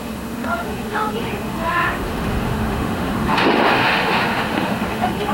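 A short splash about three and a half seconds in as a child jumps into a swimming pool, with faint children's voices calling in the background.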